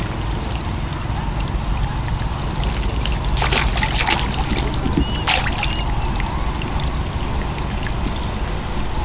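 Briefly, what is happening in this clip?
Water trickling and splashing, with a few scattered knocks.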